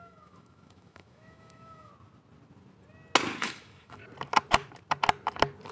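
Several short animal calls rise and fall in pitch. Then a single shot from a .22 Long Rifle CZ Brno Model 4 bolt-action rifle about three and a half seconds in is the loudest sound, followed by a quick run of clicks as the bolt is worked to eject the case and chamber the next round.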